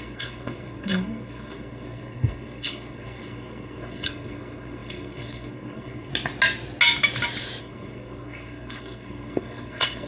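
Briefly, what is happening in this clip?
Eating by hand from a ceramic plate: scattered small clicks and clinks as fingers pick at the fried pork and rice.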